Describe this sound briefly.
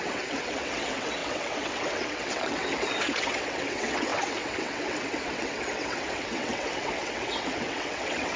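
Shallow river running over stones, a steady rush of water. Birds chirp briefly a few times.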